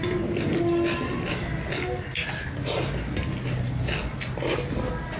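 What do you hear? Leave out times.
Fingers mixing and gathering rice on a stainless steel plate, with scattered small clicks and clinks against the metal.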